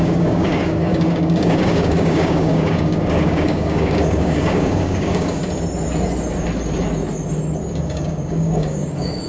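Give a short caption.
Interior ride noise of a 2007 Blue Bird Xcel 102 CNG transit bus under way: its John Deere 8.1G natural-gas engine and Allison 2000 transmission running with a steady hum, over road noise and cabin rattles.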